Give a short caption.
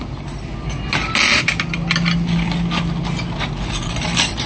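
Small metal tari (cockfighting gaff blades) clinking against each other and against a glass tabletop as they are picked out of a tin and laid down by hand, in many short, irregular clinks.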